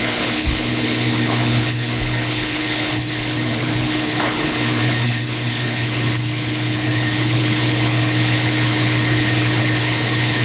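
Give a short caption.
Rotary floor buffer screening a finished hardwood floor between coats: a steady electric motor hum with a vacuum running for the dust.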